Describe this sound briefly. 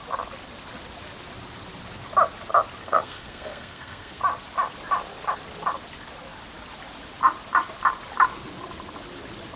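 Tago's brown frog (Rana tagoi) calling.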